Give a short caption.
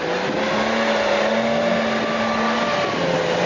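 A 4x4's engine revving hard and held at high revs, its pitch wavering up and down, as the wheels spin while it ploughs uphill through deep snow.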